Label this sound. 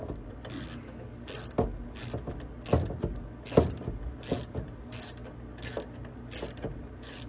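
ratchet wrench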